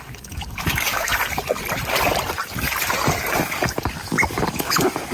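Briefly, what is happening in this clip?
Two pet otters playing in a pool: irregular water splashing and sloshing, with short otter calls now and then.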